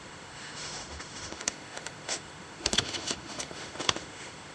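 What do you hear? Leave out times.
A paper instruction leaflet handled and bent by fingers.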